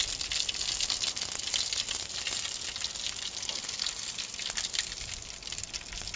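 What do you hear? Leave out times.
Sausages sizzling on a disposable foil barbecue: a steady hiss of frying fat with many small crackles and pops.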